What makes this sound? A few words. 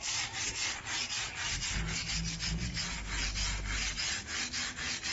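scrub brush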